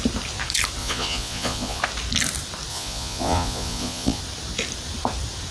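A person biting and chewing a chocolate s'more cookie filled with marshmallow, with sharp crunchy bites about half a second in and, loudest, about two seconds in, then softer, sparser mouth clicks.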